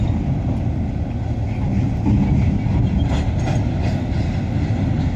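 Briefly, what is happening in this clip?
Diesel switcher locomotive rumbling past at a crossing.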